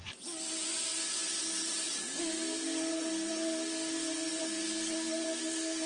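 Electric random orbital sander with dust extraction, running a 600-grit disc over primer-ready body filler and bare metal. About half a second in it starts with a steady hiss, and its motor hum rises and settles to a steady pitch.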